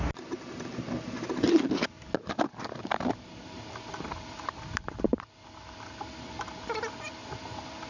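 Irregular small metallic clicks and scrapes of U-bolt nuts being worked onto a leaf-spring U-bolt plate by hand, heaviest in two clusters, the first about two to three seconds in and the second about five seconds in.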